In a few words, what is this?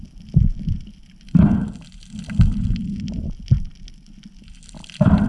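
underwater water noise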